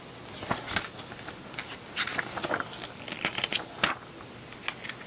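Pages of a plastic model kit's paper instruction manual being flipped through by hand: an irregular run of quick paper flicks and rustles, starting about half a second in.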